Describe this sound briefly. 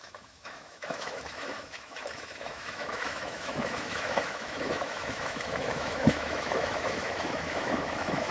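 Water buffalo wading and grazing in a shallow muddy pool: water and mud sloshing and splashing around their legs, with grass being torn and crackling.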